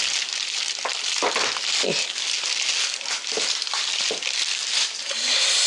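Disposable plastic gloves crinkling and wet, seasoned ponytail radishes squelching as they are handled and packed into a plastic kimchi container, with a few dull knocks, the clearest about a second and a half and two seconds in.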